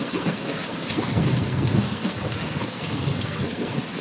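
Shallow cold sulfur spring pools burbling as volcanic gas bubbles up through the water, an irregular gurgle that grows louder about a second in, then eases.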